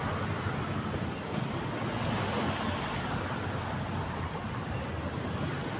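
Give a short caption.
Steady hum of road traffic nearby, an even wash of noise without breaks.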